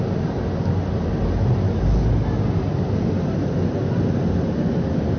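Steady low rumble of the Penang Hill Railway funicular car running on its track as it sets off up the hill, heard from inside the car.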